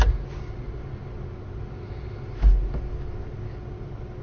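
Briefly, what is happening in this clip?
Typing on a computer keyboard: clattering keystrokes in short, irregular bursts.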